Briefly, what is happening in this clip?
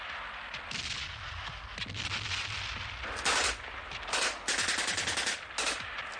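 Light machine-gun and rifle fire.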